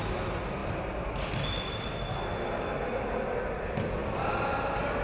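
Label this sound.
whistle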